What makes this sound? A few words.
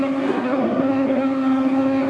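excavator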